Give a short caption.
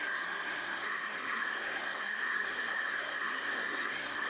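Model jet turbine engine running.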